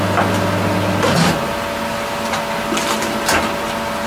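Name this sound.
kitchen utensils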